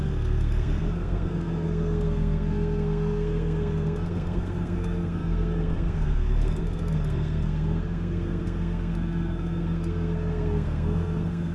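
Backhoe's diesel engine running steadily, heard from inside the cab. Its note sags and recovers several times as the boom and bucket are worked, with a slightly louder stretch a little past halfway.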